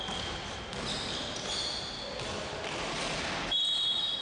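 Basketball game in a gym: sneakers squeaking on the hardwood court and a ball bouncing over echoing hall noise, with an abrupt change to a different stretch of play about three and a half seconds in.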